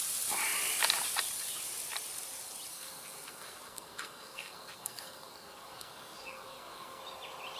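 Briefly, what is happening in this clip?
Oak wood fire in a smoker's firebox hissing.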